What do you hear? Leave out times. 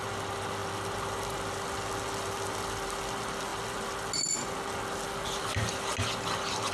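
Thick onion and spice masala frying in a non-stick pan, sizzling while a wooden spatula stirs and scrapes through it, with sharp knocks of the spatula against the pan every so often. A steady hum runs underneath.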